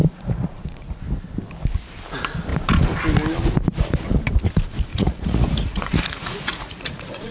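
Irregular knocks, thumps and scrapes of a handheld camera being handled and moved as someone squeezes through a narrow dirt opening over loose timber and debris. A few brief bits of voice come through about two and a half seconds in.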